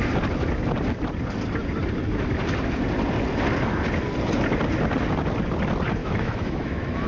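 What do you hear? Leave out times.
Loud, steady wind buffeting the microphone together with the running noise of a Bolliger & Mabillard floorless roller coaster train on its track.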